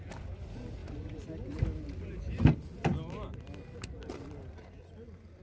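Background chatter of people talking in a crowd, with a few sharp knocks and clicks about one and a half to two and a half seconds in.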